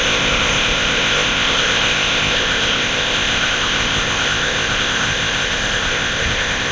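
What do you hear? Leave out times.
River whitewater and a low waterfall over rock ledges, with a dam spillway behind, rushing steadily at low flow.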